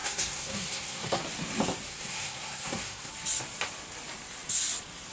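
Handheld dry-erase eraser rubbing across a whiteboard: soft scrubbing strokes, with a short louder swipe about three and a half seconds in and a longer, loudest swipe near the end.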